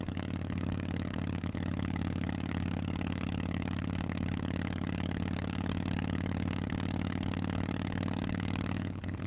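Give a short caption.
Harley-Davidson Forty-Eight's air-cooled V-twin running loud through Vance & Hines exhausts.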